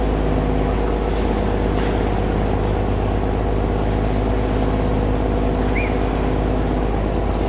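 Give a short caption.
Sand-laden barge's engine running hard as it pushes against a strong current, with rushing water throughout.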